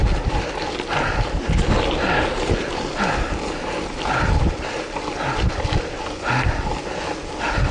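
A cyclist breathing hard under race effort, roughly one heavy breath a second, over wind rumbling on the microphone.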